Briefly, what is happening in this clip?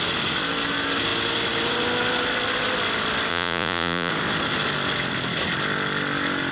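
Motorcycle engine under hard riding, pulling up through the revs and dropping back at each gear change, again and again, over a steady rush of wind on the helmet camera.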